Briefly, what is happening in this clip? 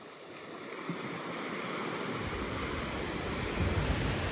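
Small waves breaking and washing up a sandy beach.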